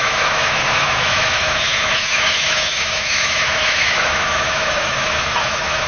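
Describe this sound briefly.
Steady hum and hiss of running machine-shop machinery.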